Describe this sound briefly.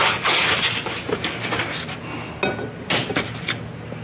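Picture frames being handled and moved on a wall.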